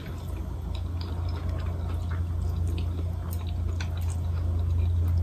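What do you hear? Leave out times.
Close-miked chewing and mouth sounds of someone eating pancit noodles.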